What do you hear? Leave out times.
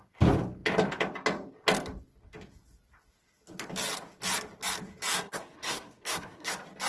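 Hand-tool work on a Belarus MTZ-52 tractor's sheet-metal hood and mesh grille: bursts of knocks, clicks and rubbing strokes with short quiet gaps between.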